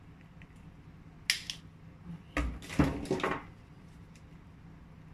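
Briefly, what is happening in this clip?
Stalks of dried shiitake mushrooms being twisted and snapped off by hand.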